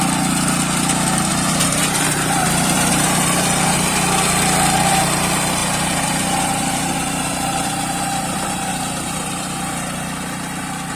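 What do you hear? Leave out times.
Small engine of a walk-behind wheat reaper running steadily as it cuts.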